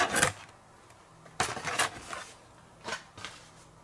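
Hot Wheels plastic blister packs on cardboard cards being handled and shuffled, crinkling and clacking in three short bursts.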